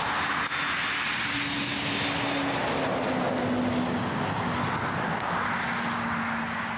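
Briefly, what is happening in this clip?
A vehicle going past.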